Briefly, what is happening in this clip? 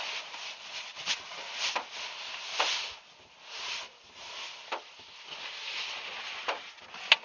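Irregular drops of rain tapping on a Volkswagen Beetle's roof and body, heard from inside the car.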